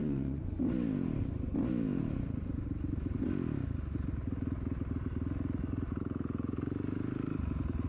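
Honda CRF450R single-cylinder four-stroke engine coming off speed: its pitch falls in several steps over the first few seconds as the rider shifts down, then it runs steadily at low revs with an even pulsing beat as the bike rolls slowly.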